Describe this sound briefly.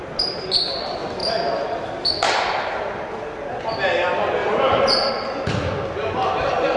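Basketball shoes squeaking on a hardwood gym floor in short high chirps, with a few ball bounces echoing in the large hall.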